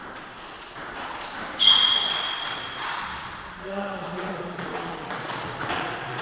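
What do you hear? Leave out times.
Table tennis ball clicking back and forth off bats and table in a steady practice rally, with more ball clicks from other tables in the hall.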